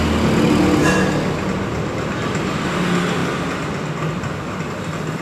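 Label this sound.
vehicle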